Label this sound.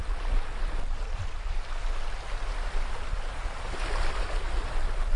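ocean waves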